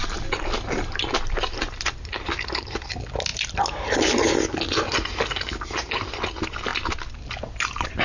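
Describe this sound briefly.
Close-miked eating: a person chewing and biting food, with irregular crunchy, wet mouth sounds and a few louder bites.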